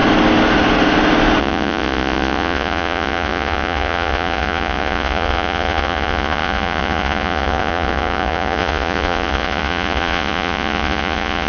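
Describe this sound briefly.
Vauxhall Omega's 3.2-litre 24-valve V6 running steadily while the car is driven, picked up close to its K&N air filter, with the engine note shifting up and down a little a few times.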